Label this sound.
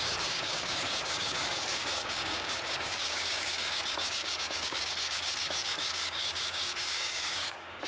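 sandpaper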